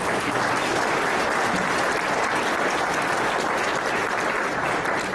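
Audience applauding, steady and then starting to thin out near the end.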